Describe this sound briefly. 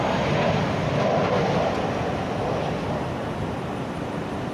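Boeing 777 airliner on landing approach, its jet engines a steady distant rumble that eases slightly in level.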